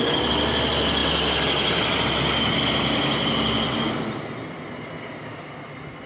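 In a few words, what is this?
vehicle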